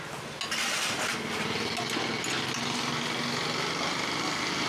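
A motorcycle engine running steadily close by, with a few sharp metallic clinks of a serving ladle against steel plates and a brief scraping hiss about a second in.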